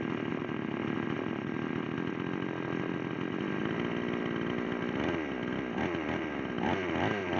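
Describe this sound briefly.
Two-stroke chainsaw engine idling after a rebuild with a new piston, rings and cylinder to replace broken rings.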